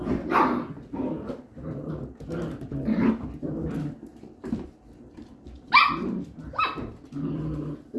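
Goldendoodle puppies play-growling and grumbling as they wrestle, with two sharp barks about six and seven seconds in.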